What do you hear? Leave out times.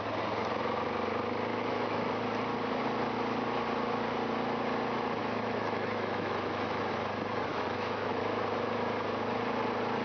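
Arctic Cat 700 TRV ATV's single-cylinder four-stroke engine running at steady speed on a dirt trail, over a constant rushing noise.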